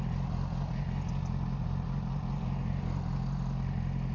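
Stock 2009 Yamaha R6's inline-four engine running steadily, with no revving.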